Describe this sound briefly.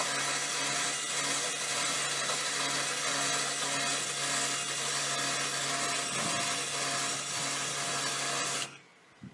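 An engine running steadily under a wide hiss, holding a constant hum.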